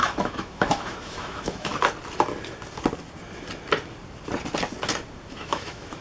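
Paper and cardboard being handled: a printed card sleeve unfolded and cards and a pamphlet lifted out of a cardboard box, giving irregular rustles, light taps and scrapes.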